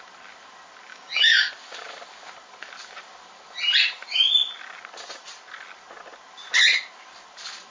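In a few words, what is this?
cockatiel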